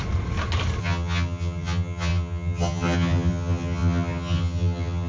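Inside a stopped 211 series electric train: a steady low hum, with scattered clicks and knocks and a louder thud about three seconds in.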